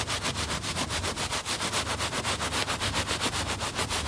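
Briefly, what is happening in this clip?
Fingernails scratching quickly back and forth through the pile of a shag rug.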